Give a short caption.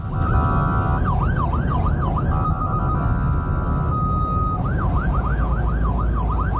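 Ambulance van siren sweeping up and down rapidly, heard from a car following close behind, over steady road and engine rumble; the ambulance is trying to get a truck ahead to yield.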